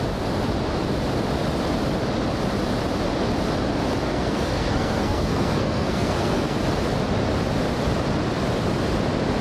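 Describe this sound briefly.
Flood-swollen South Fork Merced River rushing through whitewater rapids: a steady, loud noise of churning water.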